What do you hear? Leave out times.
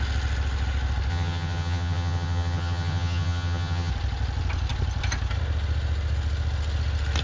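The engine of a Hud-Son Oscar 336 bandsaw sawmill runs steadily.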